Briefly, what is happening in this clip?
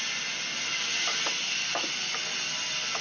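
Screwdriver working screws on a Honda Beat scooter.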